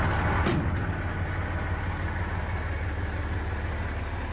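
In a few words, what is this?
diesel engine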